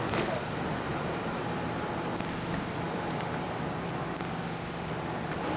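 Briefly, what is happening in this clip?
Steady background noise with a low hum, like traffic or room ambience.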